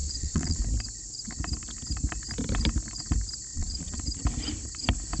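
Irregular knocks and low thumps close to the microphone, from handling and footsteps, over a steady high insect chorus with evenly repeating chirps.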